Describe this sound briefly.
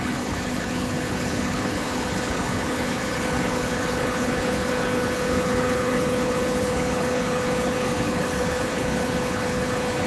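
Automatic horizontal baling machinery running: a steady machine hum with a few steady whining tones.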